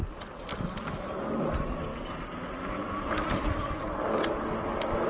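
Riding noise from an electric bike on a dirt trail: steady wind buffeting and tyre rumble, with scattered small clicks and rattles from bumps.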